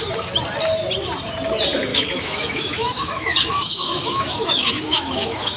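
Caged birds calling: many quick, high chirps overlapping, with a short run of lower cooing notes from zebra doves about three seconds in.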